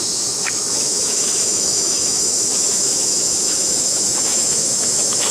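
Steady high-pitched insect chorus, with a few faint splashes of water in a shallow concrete tank.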